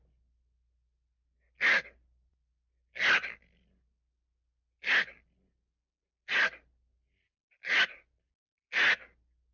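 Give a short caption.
Ferret sneezing.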